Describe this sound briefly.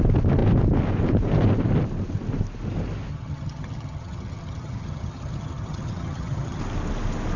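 Wind buffeting the microphone from an open window of a moving car, over the car's road noise.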